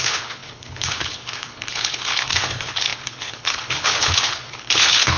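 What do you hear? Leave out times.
Parchment paper crinkling and rustling in irregular bursts as a sheet of dough is rolled up tightly on it.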